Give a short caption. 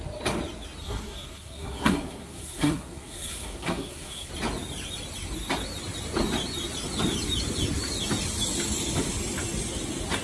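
British Rail Class 313 electric multiple unit running into a station platform.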